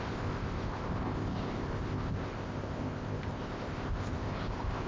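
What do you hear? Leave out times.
Surf on a sandy beach: waves breaking and washing up in slow swells, with wind rumbling on the microphone.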